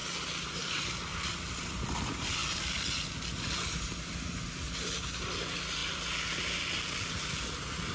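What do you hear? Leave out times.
A truck engine runs steadily under the hiss of a fire hose spraying water.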